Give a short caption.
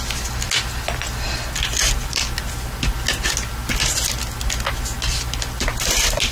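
A plastic adhesive tape runner and cardstock being handled on a desk, giving irregular sharp clicks and taps as the runner is picked up and worked along the paper.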